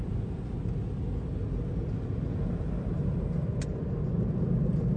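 Automatic car wash machinery running, heard as a steady low rumble through the closed car's cabin. It swells a little near the end and has one short click partway through.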